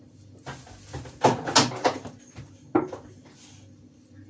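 A few short slaps and knocks as a hand pats seasoning into raw fish fillets on a ceramic plate. There is a quick run of several loud ones about one and a half seconds in, and a single one near three seconds.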